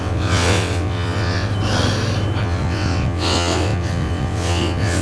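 A man breathing hard in a series of noisy breaths, about one a second, over a low steady hum.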